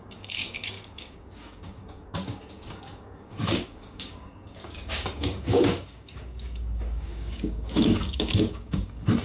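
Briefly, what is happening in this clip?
A cardboard box and its packaging being opened and handled: irregular knocks, scrapes and rustles of cardboard and plastic.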